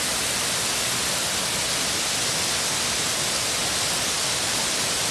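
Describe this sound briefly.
Waterfall's falling water rushing steadily, an even hissing wash of noise with little bass.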